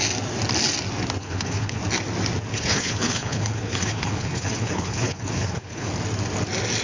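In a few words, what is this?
race car engine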